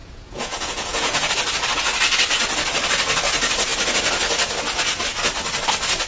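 A paintbrush scrubbing paint onto canvas: a dry rasping rub made of many quick strokes. It starts about half a second in and stops sharply near the end.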